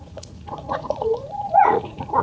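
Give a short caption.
Chickens clucking and calling.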